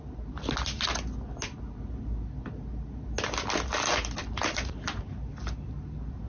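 Plastic candy pouch crinkling as it is handled, then torn open across the top, with the longest, loudest rip about three to three and a half seconds in and a few more crinkles after.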